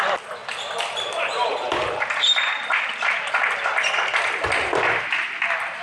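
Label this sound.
table tennis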